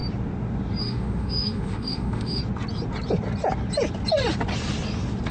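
Dog whining and whimpering in a vehicle that has stopped, the way he protests whenever the car isn't moving. A few short, high squeaks come first. Then, about three and a half seconds in, three louder whimpers slide down in pitch, over a steady low hum.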